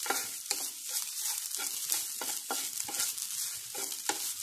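Wooden spatula stirring and scraping grated coconut around a nonstick frying pan, about three strokes a second, over a soft sizzle of the coconut frying in a little oil.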